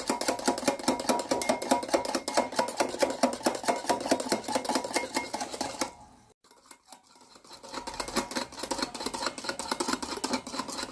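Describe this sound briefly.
Wire whisk beating coffee powder, sugar and water into a thick foam in a glass bowl.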